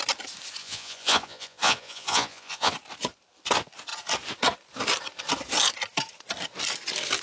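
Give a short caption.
Shovel digging in stony soil: irregular scrapes and knocks of the blade against earth and stones, with clods and stones being thrown.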